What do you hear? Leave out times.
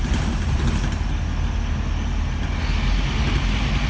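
Scania N230UB bus running, heard from inside the passenger saloon.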